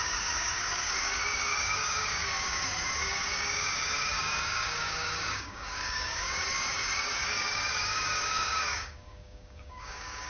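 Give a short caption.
The LEGO Technic 42129 Mercedes-Benz Zetros trial truck's two L-motors and gear train whining as the truck crawls along, the pitch wavering up and down with the load.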